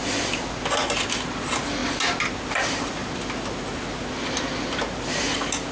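A few scattered quiet clicks and light taps from small parts being handled and fitted on a workbench, the sharpest about two seconds in.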